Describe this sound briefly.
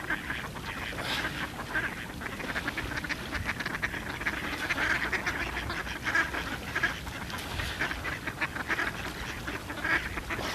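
A flock of ducks quacking and calling on the water, many short calls overlapping one another.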